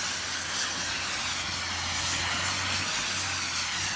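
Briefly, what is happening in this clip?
A radio-controlled model jet's engine whining loudly and steadily while the model hovers nose-up, the sound shifting in a slow swoosh as it moves.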